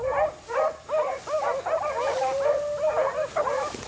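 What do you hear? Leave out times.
A pack of beagles baying in overlapping yelps while running a rabbit's scent trail.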